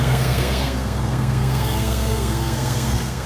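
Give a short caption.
A steady low motor hum, like an engine or machine running.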